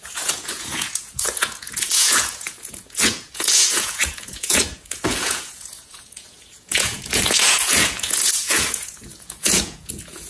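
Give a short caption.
Hands squeezing, folding and stretching a big mass of glossy slime: irregular crackling clicks and sticky handling noises, with a few short pauses.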